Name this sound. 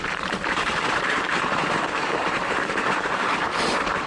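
bicycle tyres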